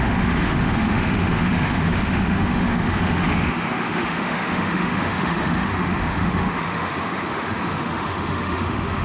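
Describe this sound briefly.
Heavy diesel dump trucks running.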